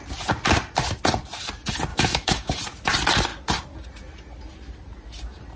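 A deck of tarot cards being shuffled by hand: a quick, irregular run of card slaps and flicks for about four seconds, then only a few faint taps.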